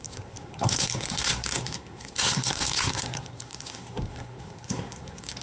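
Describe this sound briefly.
Panini Prizm basketball card-pack wrappers being torn open and crinkled, in several irregular bursts of crackling.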